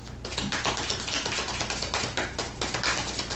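A deck of oracle message cards being shuffled by hand: a rapid run of soft clicks and rustles as the cards slide and tap against each other, starting about half a second in.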